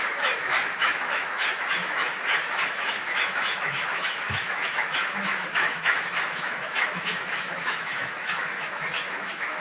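Audience applauding steadily, thinning slightly toward the end.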